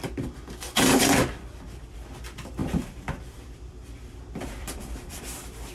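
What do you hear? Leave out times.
Cardboard shipping box being pried and torn open by hand, with scattered knocks and tearing strokes.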